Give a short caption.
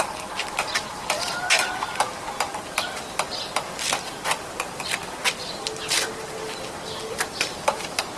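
Golf ball bounced repeatedly on the face of a golf iron.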